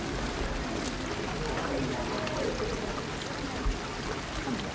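Steady hiss of rain falling, with faint voices of people talking in the background.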